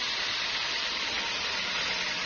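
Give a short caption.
Sawmill band saw running steadily, its blade cutting lengthwise through a squared teak beam.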